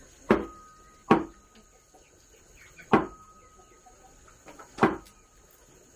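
Four loud, sharp strikes at uneven intervals, one to two seconds apart. Most are followed by a brief ringing tone.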